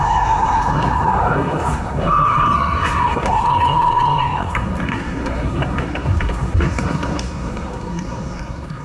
koeln, frisbee match
i did not know that there is such a thing as a frisbee match (like a soccer match).
recorded june 20th, 2008.
project: "hasenbrot - a private sound diary"
Cologne, Germany